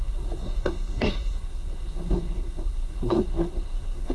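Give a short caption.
Bar clamps being put on and tightened on a freshly glued plywood jig.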